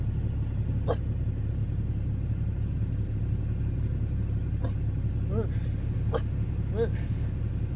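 A Blue Lacy dog giving about five short, soft woofs under his breath, one early on and the rest in the second half, over the steady low rumble of a vehicle idling.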